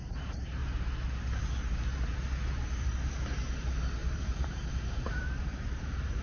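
Busy street ambience: a steady rumble of passing traffic.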